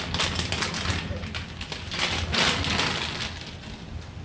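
Clear plastic parts bag crinkling and rustling in irregular bursts as it is handled and opened, loudest about two and a half seconds in.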